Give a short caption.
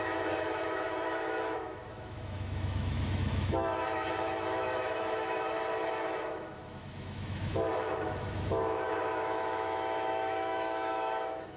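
Nathan Airchime K5LA horn on a Norfolk Southern GE Dash 9 locomotive sounding the grade-crossing signal: three long blasts and a short one, over the low rumble of the diesel locomotive and train approaching.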